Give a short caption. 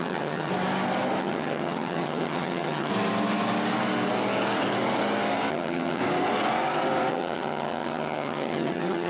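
A pack of Pro Stock dirt-track race cars running at racing speed, several engines at once, their pitch rising and falling as the cars lift and accelerate.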